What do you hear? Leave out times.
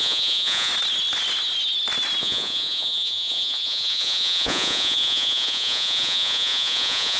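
Consumer fireworks going off.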